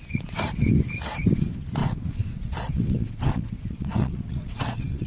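Large kitchen knife chopping spring onions on a wooden chopping board: a steady run of sharp knocks, about two to three a second. It opens with a brief loud noise that cuts off abruptly.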